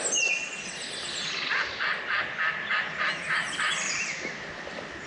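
A bird calling: a short falling high note near the start, then a rhythmic series of about eight calls, roughly four a second, lasting about two seconds.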